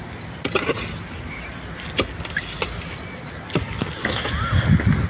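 A digging hoe striking hard, dry soil four times, about one and a half seconds apart, with smaller knocks of loosened earth between, as a small pit is dug.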